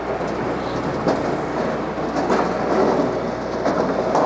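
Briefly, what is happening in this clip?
Japa 395 firewood processor and its tractor power pack running with a steady mechanical drone. Split firewood clatters off the conveyor in irregular knocks.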